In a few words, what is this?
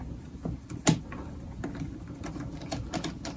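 screwdriver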